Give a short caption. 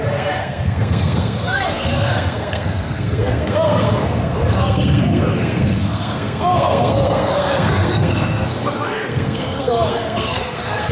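A basketball bouncing on a hardwood gym floor, with players' and spectators' voices in a large gym hall.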